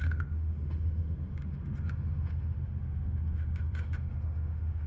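Light clicks and clinks of small metal mounting hardware being handled by hand, over a steady low hum that cuts off suddenly at the end.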